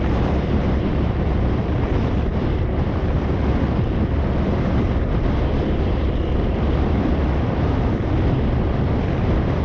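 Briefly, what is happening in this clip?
Steady wind rush on the microphone of a moving motorbike, mixed with engine and tyre noise, heaviest in the low end and without a break.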